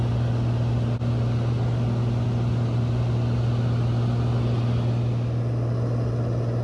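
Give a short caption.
Steady drone of a light floatplane's piston engine and propeller in cruise, heard from inside the cabin.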